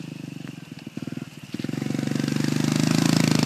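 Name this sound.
dirt bike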